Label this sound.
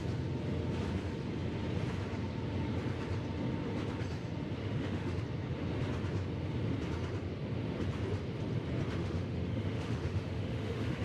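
freight train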